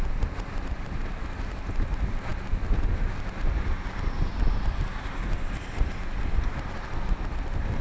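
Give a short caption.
Wind buffeting the microphone of a camera on a road bicycle riding at speed, a loud, rumbling rush that rises and falls unevenly.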